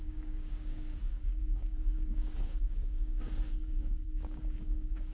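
Steady low drone of a large car ferry under way, with a constant hum, heard from inside a berth cabin; soft rustles of bedding being handled come and go over it.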